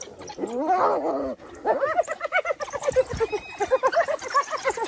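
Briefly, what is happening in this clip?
A pack of African wild dogs calling with high, rapid twittering chirps.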